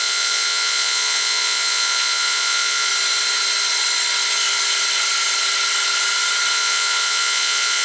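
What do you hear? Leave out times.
Metal lathe running, turning down a steel shaft: a steady machine sound with a low hum.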